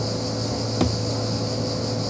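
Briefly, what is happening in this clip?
Steady high-pitched chirring of insects, likely crickets, over a low constant mechanical hum.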